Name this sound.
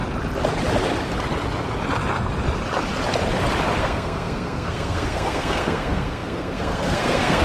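surf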